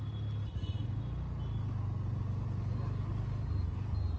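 Bajaj Pulsar NS125's single-cylinder engine running steadily while riding, under a heavy low wind rumble on the microphone.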